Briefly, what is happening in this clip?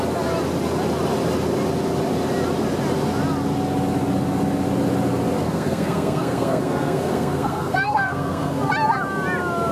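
A motorboat's engine running steadily under the rush of its churning wake water.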